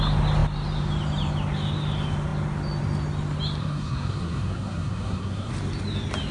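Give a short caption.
Small birds chirping at intervals, short high calls that slide down in pitch, over a steady low hum.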